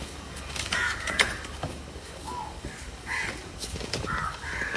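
Crows cawing, several short harsh calls scattered through, some overlapping.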